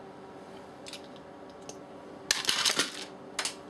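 Small plastic Lego pieces clicking as they are pried apart by hand and mouth. A few faint ticks come first, then a quick cluster of sharper clicks about two and a half seconds in and another click or two near the end.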